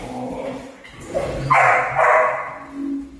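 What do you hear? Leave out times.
A dog barking: four sharp barks in two pairs.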